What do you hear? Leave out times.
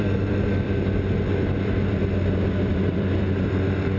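Snowmobile engine running steadily at trail speed.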